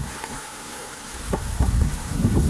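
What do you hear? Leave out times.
Honey bees buzzing in a steady hum around an opened hive.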